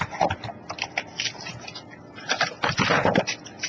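Plastic snack wrapper crinkling and crackling as it is handled and opened, in irregular clicks that bunch together about two and a half to three and a half seconds in.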